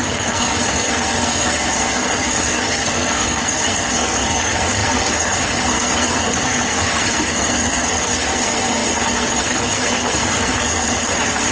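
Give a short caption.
Beko front-loading washing machine taking in water.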